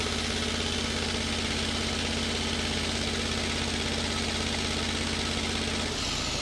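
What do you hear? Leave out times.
CAT D11 bulldozer's diesel engine running loud through a straight, unmuffled exhaust stack.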